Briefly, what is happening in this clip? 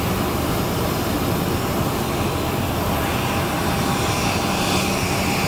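Twin turbofan engines of a Cessna Citation XLS+ business jet running at taxi power as the jet rolls by.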